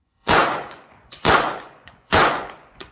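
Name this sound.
pistol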